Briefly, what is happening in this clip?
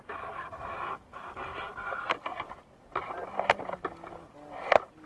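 A few sharp knocks on a wooden outrigger canoe while a nylon fishing line is being handled.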